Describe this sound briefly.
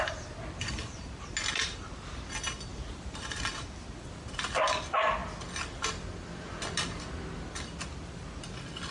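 A dog barking on and off, often two barks in quick succession.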